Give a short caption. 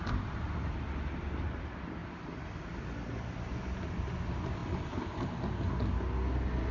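Low, steady rumble of road traffic.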